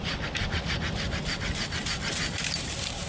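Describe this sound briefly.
Hand saw cutting through a stick of green wood in quick, even back-and-forth strokes.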